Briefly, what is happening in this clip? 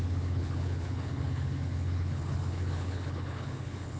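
Heavy freight train running past: the low drone of Aurizon 2300 class diesel locomotives fading steadily as they pull away, over the rumble of loaded coal wagons rolling on the rails.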